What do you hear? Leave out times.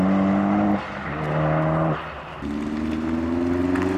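Performance cars accelerating hard away one after another, among them a Renaultsport Clio and a Lotus Esprit. Each engine note climbs steadily in pitch and drops back at every upshift, about half a dozen times in all.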